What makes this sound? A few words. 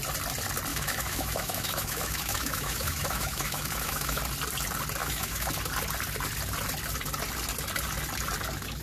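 water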